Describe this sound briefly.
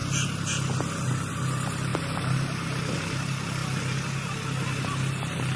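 Tractor diesel engine running steadily as it pulls a seed drill, gradually fading as the tractor moves away.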